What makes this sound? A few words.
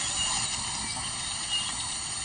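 ambience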